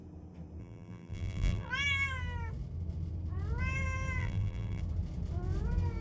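Orange-and-white domestic cat meowing three times, drawn-out calls that rise and fall, the last one fainter. Under them a wall-mounted gas boiler runs with a steady low hum that comes in about a second in.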